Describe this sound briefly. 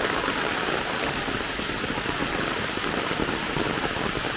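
Heavy rain pouring down steadily, a dense, even patter of drops on leaves and a wet dirt path.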